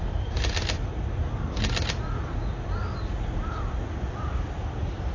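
Birds calling: two short harsh calls about a second apart, then a string of short chirps, over a steady low rumble.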